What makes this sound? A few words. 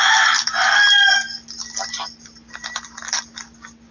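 rooster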